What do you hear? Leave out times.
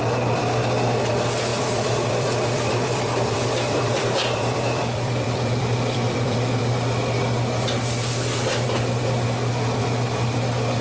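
A machine running steadily: a loud, even hum under a rushing noise, with a few brief hissing bursts.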